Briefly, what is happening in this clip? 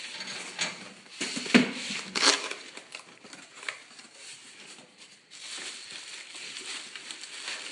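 Packaging being handled: a cardboard box opened and plastic bubble wrap crinkling and rustling as it is pulled off a small boxed item, in many irregular crackles.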